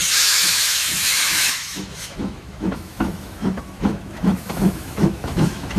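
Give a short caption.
Steam tank locomotive hissing steam loudly.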